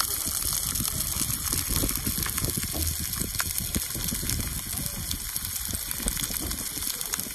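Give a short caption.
Beef steaks sizzling on a fire-heated flat stone, a steady hiss.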